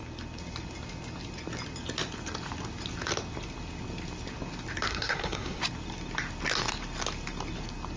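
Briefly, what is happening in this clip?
Cats crunching and chewing their food: irregular sharp crunches, some in quick clusters.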